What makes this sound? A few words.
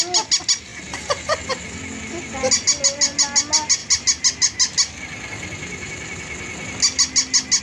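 toy dog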